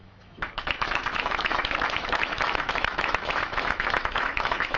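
Audience applauding, starting abruptly about half a second in.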